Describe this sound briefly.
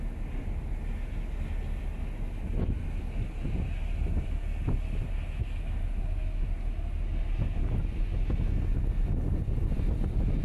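Wind buffeting the microphone on the open deck of a container ship under way, over the steady noise of the ship itself, with a few brief knocks.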